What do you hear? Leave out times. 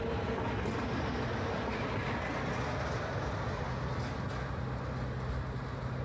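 Tatra KT4YU articulated electric tram running on street tracks.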